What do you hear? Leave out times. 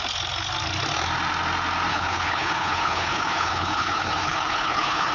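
Belarus tractor's diesel engine running steadily under load on soft, muddy ground, working with a loaded trolley.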